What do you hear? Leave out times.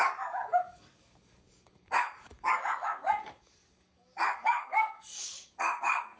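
A dog barking repeatedly, about a dozen barks in uneven bursts.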